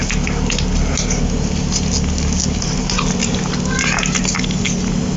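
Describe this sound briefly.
Chihuahua puppy eating shredded chicken from a small plastic dish: faint chewing with scattered small clicks. She is very hungry and eats desperately.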